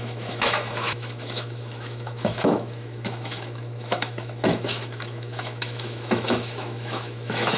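Cardboard boxes and anti-static foam packing peanuts being handled: a handful of short knocks and rustles, the loudest nearly two and a half seconds in, over a steady low hum.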